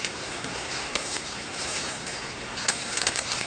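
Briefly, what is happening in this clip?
Scissors snipping through paper in a run of short, irregular cuts, faint.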